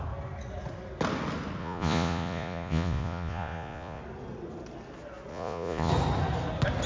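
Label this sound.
volleyball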